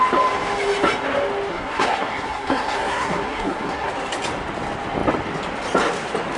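Wheels of a moving heritage passenger coach clicking over rail joints, a click or a quick pair of clicks about once a second over a steady running rumble, heard from inside the coach. Faint wheel-squeal tones fade out near the start.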